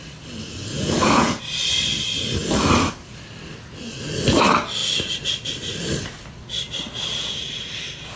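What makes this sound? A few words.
dog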